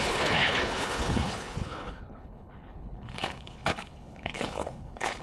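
Fountain water splashing steadily for about two seconds, then cutting off sharply. Then footsteps crunching on packed snow, about five steps at walking pace.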